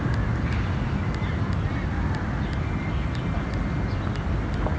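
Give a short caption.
Outdoor ambience: a steady low rumble with a few faint bird calls.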